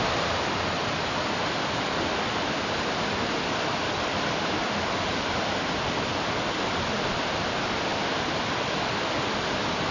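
Steady rush of water from a mountain stream and waterfall in a gorge. A single short knock sounds just after the start.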